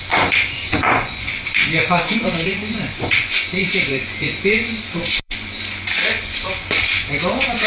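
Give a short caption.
Pool balls clacking on a sinuca table.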